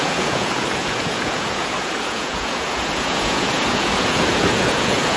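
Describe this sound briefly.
Small sea waves washing on a pebble shore.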